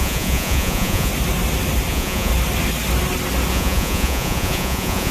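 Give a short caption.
Hurricane-force wind blowing steadily and loud, with a heavy low rumble of wind buffeting the microphone and a dense hiss of wind-driven rain and spray.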